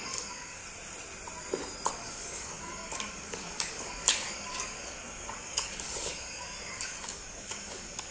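Fingers mixing rice with fish curry on a steel plate: soft, irregular wet clicks and squishes, some sharper than others.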